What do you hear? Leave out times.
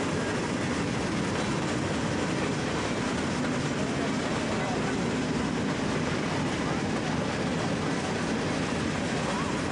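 Freight train cars rolling past at speed: a loud, steady noise of steel wheels on rail with the rattle of the passing cars.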